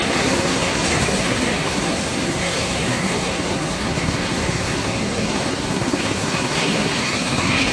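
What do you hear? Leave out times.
HH-60 Pave Hawk rescue helicopters running on the ground, rotors turning: a steady high turbine whine over a low rotor hum, the mix shifting abruptly a few times.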